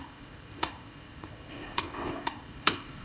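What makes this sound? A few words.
plastic bottle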